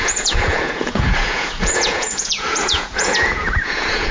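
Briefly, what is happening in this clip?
Birds calling with many short, high, falling whistles, over the irregular knocks and rattles of a bicycle riding a bumpy dirt trail.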